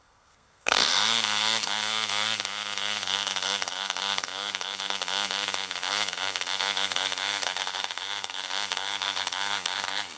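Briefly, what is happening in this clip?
ED Mk IV 3.46 model diesel engine, set rich and under-compressed and choked by a finger over the air intake, catching at once when the propeller is flicked.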